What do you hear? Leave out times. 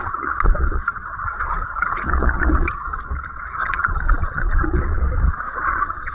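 Muffled underwater sound picked up by a camera held below the surface while snorkelling: a steady hiss.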